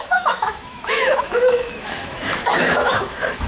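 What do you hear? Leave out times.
Girls laughing and giggling.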